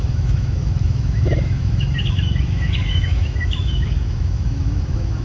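Steady low outdoor rumble, with a short cluster of high chirps about one and a half seconds in that lasts roughly two seconds.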